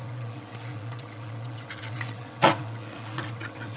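Handling noise inside a wooden speaker cabinet: one sharp knock about two and a half seconds in, then a few lighter clicks, over a steady low hum.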